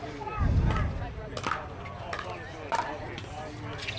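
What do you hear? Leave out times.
Pickleball paddles striking a hard plastic ball in a rally: several sharp pops at irregular intervals.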